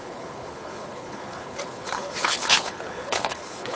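Manila paper envelope being picked up and handled, after a quiet first two seconds: a few short crinkling, rustling bursts of stiff paper.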